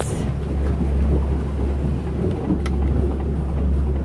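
Boat engine running with a steady low hum, heard from inside the cabin, with a couple of light clicks.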